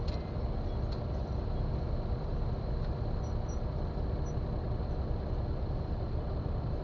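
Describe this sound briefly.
Jeep Wrangler's engine idling steadily while the vehicle stands still, heard close up through the hood, with a few faint ticks.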